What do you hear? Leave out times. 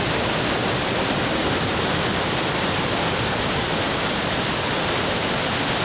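Upper Düden Waterfall's water pouring over the rock ledges in a loud, steady rush.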